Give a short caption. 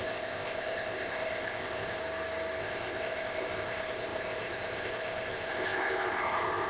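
Electric machinery running steadily: a motor hum with a steady whine.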